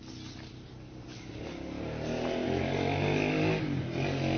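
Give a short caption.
A motor running with a steady low hum.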